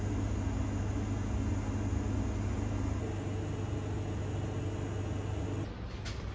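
A steady machine hum with a strong low drone and a fainter hiss, starting suddenly and dropping slightly in level twice.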